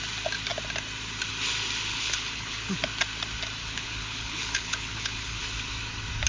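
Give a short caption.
Chilli paste sizzling and spitting in very hot oil in a cast-iron camp oven over a high campfire flame.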